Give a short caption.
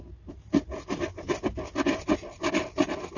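Utility knife blade cutting through corrugated cardboard: a run of irregular scratches and clicks in short strokes, broken by brief pauses.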